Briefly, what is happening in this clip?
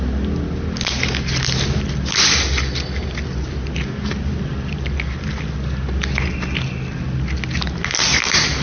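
Glossy slime squeezed and poked by hand, giving sharp crackling pops.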